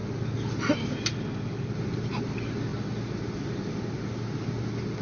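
Steady low rumble of a jet airliner's engines and air conditioning heard from inside the passenger cabin while the plane taxis, with a sharp click about a second in.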